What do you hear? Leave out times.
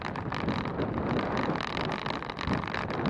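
Wind rushing over the microphone of a bicycle on the move at road speed, a dense noise that comes and goes unevenly.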